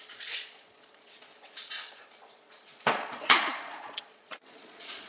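Irregular knocks and clatters, a handful of short hits, with the loudest two close together a little past halfway.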